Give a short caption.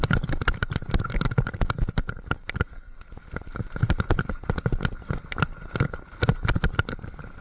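Mountain bike clattering over a rocky trail: a dense, irregular run of sharp knocks and rattles as the wheels hit stones and the bike shakes.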